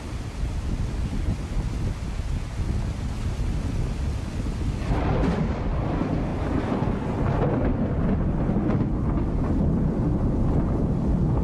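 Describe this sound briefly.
Thunder rolling over steady rain.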